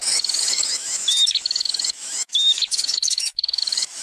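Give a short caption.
Prinia (prenjak) lure call.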